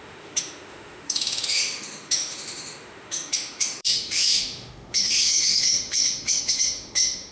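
Lovebirds chirping: shrill, high chirps in quick runs, starting about half a second in, sparse at first and coming thick and fast over the last few seconds.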